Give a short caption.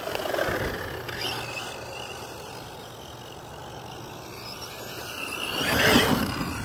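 Redcat Blackout XTE electric RC monster truck driving across dry grass: motor whine and tyres brushing through the grass.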